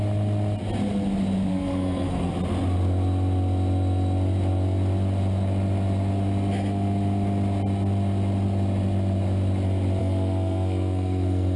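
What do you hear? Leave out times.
Citroën 2CV race car's air-cooled flat-twin engine running hard at high, steady revs, heard from inside the cabin.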